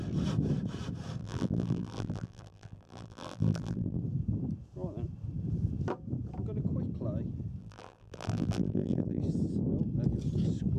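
Handsaw cutting through a softwood timber board in quick back-and-forth strokes, pausing briefly a few times.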